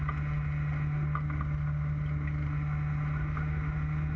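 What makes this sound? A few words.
boat engine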